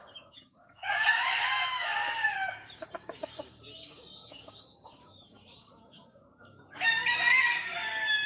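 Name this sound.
rooster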